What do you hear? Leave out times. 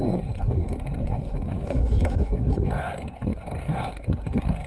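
Trail-a-bike in motion: rumbling wind and road noise on the handlebar-mounted camera's microphone, with scattered rattles and knocks from the bike over bumps.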